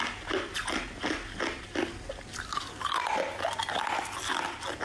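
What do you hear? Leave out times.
Hard clear ice cubes being bitten and crunched between the teeth.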